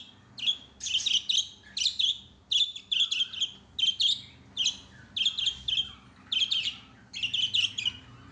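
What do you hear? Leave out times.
A flock of budgerigars chattering.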